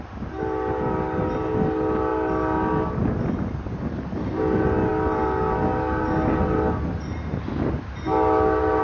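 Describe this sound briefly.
Amtrak diesel locomotive's horn sounding a string of seven blasts of varying length for a grade crossing.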